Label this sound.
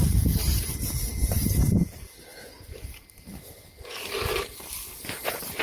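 footsteps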